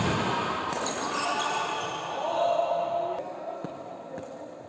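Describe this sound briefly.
Badminton rally: rackets striking the shuttlecock and players' shoes on the court floor, with players' voices.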